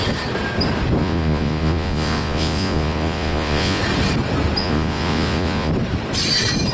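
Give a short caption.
Loaded covered hopper grain cars rolling past on a curve: a steady rumble of steel wheels on rail, with high-pitched wheel squeal coming and going.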